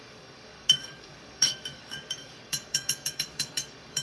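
A metal fork clinking, with each tap ringing briefly. A few separate taps come first, then a quick run of about eight near the end.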